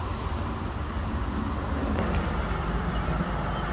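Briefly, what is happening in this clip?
Steady rumble of motor vehicles.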